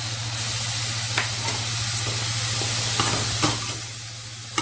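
Cauliflower sizzling as it fries in a metal kadai, stirred with a metal spoon that clinks and scrapes against the pan a few times.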